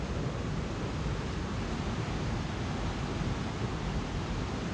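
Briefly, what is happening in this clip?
Steady rush of water pouring over the small rocky ledge falls and rapids of the Natchaug River, an even, unbroken roar of whitewater.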